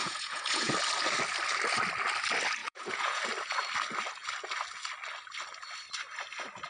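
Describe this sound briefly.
Feet wading through shallow marsh water.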